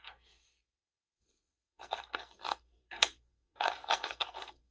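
Loose plastic LEGO pieces clattering and rattling as a hand rummages among them in a cardboard box, in several short bursts.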